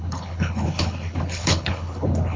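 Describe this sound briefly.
Close-up eating sounds of people eating instant noodles.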